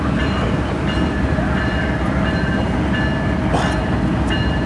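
Diesel locomotive running steadily as an Amtrak P42DC pulls away along the yard tracks, with a short knock just after the start.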